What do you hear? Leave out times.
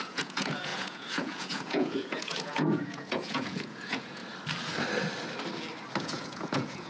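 Clicks and knocks of a Vauxhall Corsa's bonnet being released, lifted and set on its prop rod.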